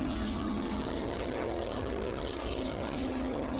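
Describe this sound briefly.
Lola T70 Mk3B race cars with 5-litre Chevrolet V8 engines passing at racing speed one after another, each engine note rising and falling as the car comes by and goes away, with gear changes between sweeps.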